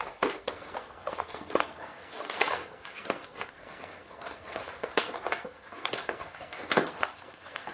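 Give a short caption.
A small cardboard retail box being opened by hand.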